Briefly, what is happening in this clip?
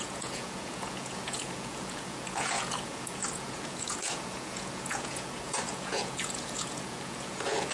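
A person chewing food close to the microphone.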